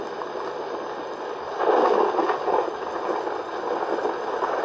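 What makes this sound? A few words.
wind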